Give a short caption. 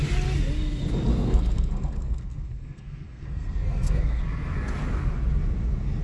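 Car driving on a paved road, heard from inside the cabin.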